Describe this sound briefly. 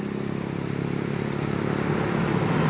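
Road traffic passing close by: cars, motorbikes and trucks driving past one after another.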